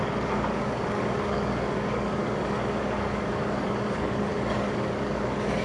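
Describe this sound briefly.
Steady engine drone with a constant low hum.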